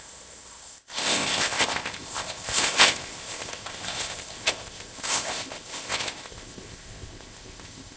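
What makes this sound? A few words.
rustling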